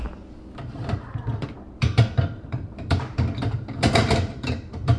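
Bottles and jars knocking and clinking against a pull-out wire-basket rack as they are lifted out, with the metal rack rattling. There is a knock right at the start, then a run of sharp clicks and knocks, thickest in the second half.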